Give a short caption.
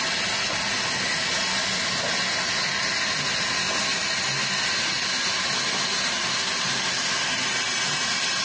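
USATC S160 steam locomotive No. 5820 venting steam with a loud, steady hiss that holds unchanged throughout.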